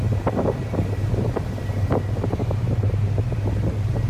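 Storm wind buffeting the microphone over a steady low rumble, with irregular gusts.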